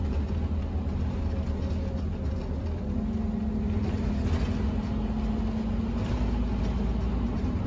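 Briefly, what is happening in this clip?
Scania OmniCity bus's diesel engine heard from inside the passenger cabin, pulling away and driving on, its drone stepping up and down in pitch several times as the gears change.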